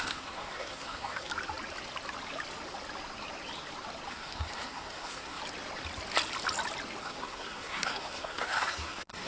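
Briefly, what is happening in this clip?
Shallow stream trickling steadily over rocks.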